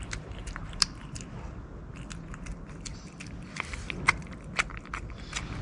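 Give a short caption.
A cat eating wet pâté from an aluminium foil tray: quick, irregular chewing and lip-smacking clicks over a low steady background rumble.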